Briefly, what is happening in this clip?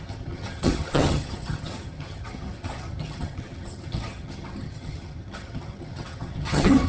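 Boxing gloves landing punches on gloves and headgear during sparring.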